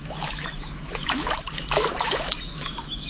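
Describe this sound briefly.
A hooked common carp splashing and swirling at the surface of the lake as it is played in close to the bank, in irregular bursts of splashing.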